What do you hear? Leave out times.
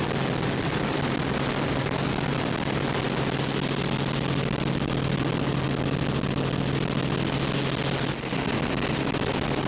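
Helicopter cabin noise: the rotor and engine drone loudly and steadily, heard from inside the cabin.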